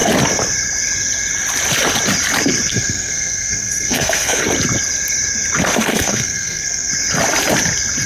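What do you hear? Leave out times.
A common hippopotamus chewing Nile cabbage (water lettuce) at the water's surface.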